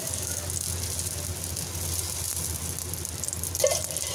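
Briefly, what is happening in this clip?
Egg-filled baida roti parcel sizzling in oil on a frying pan as it slow-fries.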